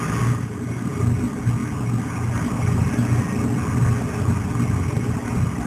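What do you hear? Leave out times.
A steady low mechanical rumble, like a motor or engine running, that keeps on without a break.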